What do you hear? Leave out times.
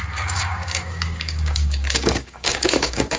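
Origami paper being handled and creased as a paper boot is shaped and pressed flat.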